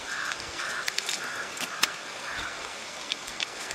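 Marinated quail on a skewer sizzling over hot charcoal embers in an earth pit: a steady hiss with scattered sharp crackles, two of them louder.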